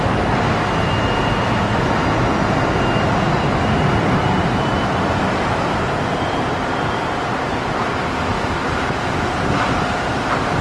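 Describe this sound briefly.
A McDonnell Douglas MD-11F freighter's three jet engines at takeoff thrust as it lifts off and climbs away: loud, steady jet noise.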